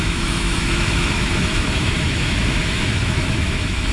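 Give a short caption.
Suzuki Hayabusa's inline-four engine running under heavy wind noise on the microphone.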